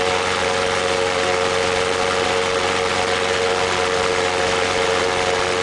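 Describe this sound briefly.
Hand-built Lee Hodgson-designed 9-cylinder model radial engine with a 32-inch propeller running steadily at high speed.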